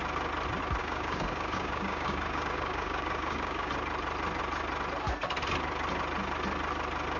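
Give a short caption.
Miniature toy tractor's engine sound running steadily.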